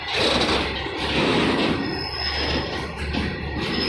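Freight train's BOXNHL open-top wagons rolling past at close range, their wheels running over the rails with a continuous uneven rumble. A thin, high, steady wheel squeal joins about halfway through.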